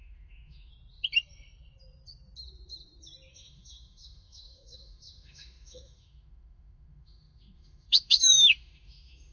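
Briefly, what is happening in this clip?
European goldfinch singing.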